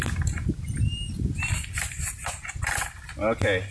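Small clips being fastened by hand on a dog's restraint, with light fumbling and a short click just after the start, then one sharp click about three and a half seconds in as a clip snaps shut.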